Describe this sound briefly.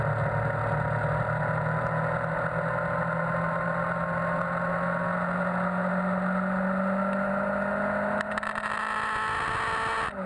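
2001 Yamaha YZF-R1's inline-four engine running hard at high revs, heard onboard over wind rush. Its pitch sags slowly and climbs again through a long corner.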